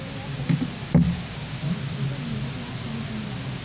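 A single sharp knock a little over a second in, with a fainter tap just before it, over a low murmur of background chatter in a large room.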